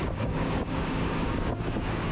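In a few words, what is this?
aircraft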